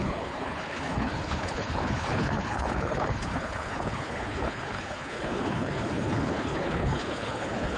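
Wind buffeting the microphone over steady rushing water, with a few soft knocks in the first three seconds.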